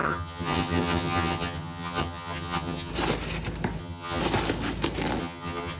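Handling noise of a sneaker being worked over by hand: rustling, rubbing and light clicks as the insole is pulled out of the shoe, with one sharper click just after the start.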